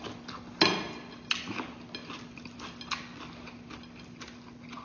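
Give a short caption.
Mud crab being eaten by hand: chewing and mouth sounds, with irregular sharp cracks and clicks as the crab shell is broken and picked apart.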